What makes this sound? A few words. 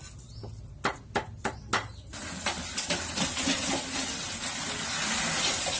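cleaver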